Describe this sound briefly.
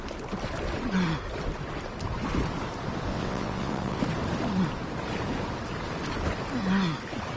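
A boat under way at sea: a steady rush of wind and water noise, with a few short falling hums from a voice.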